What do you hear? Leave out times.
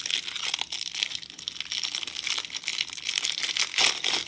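A plastic trading-card pack wrapper crinkling and crackling continuously as hands work it open.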